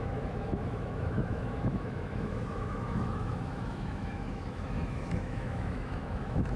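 Steady low rumble of ship engines from a container ship and the tugboat alongside it, with wind buffeting the microphone.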